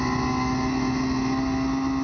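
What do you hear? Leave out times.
2005 Honda S2000's 2.2-litre four-cylinder engine at full throttle from inside the race car's cockpit.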